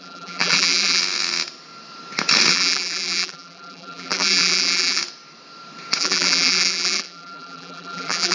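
Wire-feed welder arc crackling in five short runs of about a second each, with about a second's pause between, as steel supports are stitch-welded onto a seat frame.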